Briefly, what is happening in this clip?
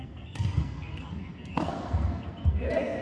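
Badminton rally.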